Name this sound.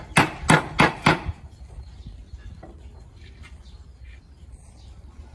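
wood knock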